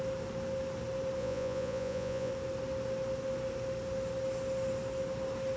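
A steady pure tone held at one unchanging pitch, with faint background hiss.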